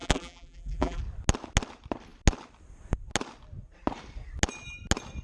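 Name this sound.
pistol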